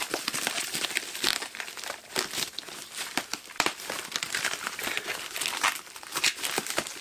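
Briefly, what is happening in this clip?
Plastic courier mailer bag crinkling and crackling continuously as hands handle it and tear it open.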